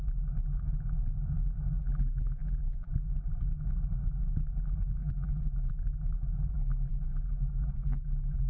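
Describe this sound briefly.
Steady wind rumble and rolling noise from a camera mounted on a moving bicycle, riding over paved paths, with scattered small clicks and rattles.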